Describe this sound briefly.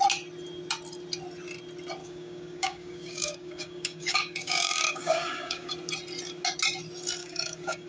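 Metal spoon and tin cans clinking and scraping against each other and a pot, in many short, sharp clicks, while condensed cream of mushroom soup is spooned out of the cans onto cooked spaghetti.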